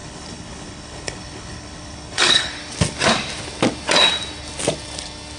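Custom FableBlades elven saber and dirk cutting at targets: about six sharp strikes in quick succession over some two and a half seconds, with a short high ring after two of the loudest.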